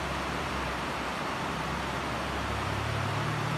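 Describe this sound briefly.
Very heavy rain pouring onto a station platform, its canopy roofs and the tracks: a loud, steady hiss.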